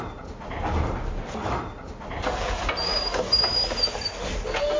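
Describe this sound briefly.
Wooden post-windmill machinery running.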